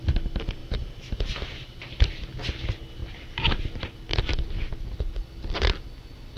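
Handling noise from a hand-held camera being moved about: irregular light clicks, taps and rustles, with a couple of sharper knocks.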